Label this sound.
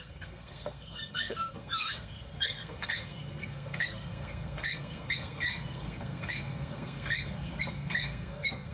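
potter's wheel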